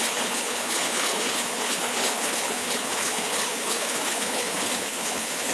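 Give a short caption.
Horizontal flow-wrap packing machine for filled stick snacks running: a steady mechanical hiss with faint, regular ticking.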